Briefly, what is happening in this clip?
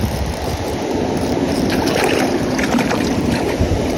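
Water splashing and sloshing at a pond's surface, with three short splashes standing out over a steady background hiss.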